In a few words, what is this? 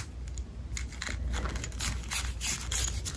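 yarn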